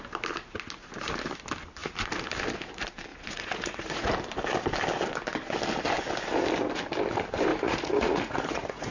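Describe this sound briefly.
Plastic mailing envelope crinkling and crackling as it is handled and opened by hand, in irregular rustles throughout.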